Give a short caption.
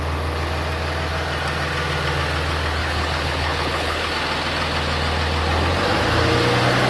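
Ram 3500 dually pickup's engine starting right up and settling into a smooth, steady idle.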